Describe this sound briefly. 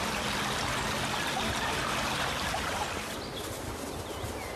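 Shallow stream running over a gravel bed: a faint, steady rush of water.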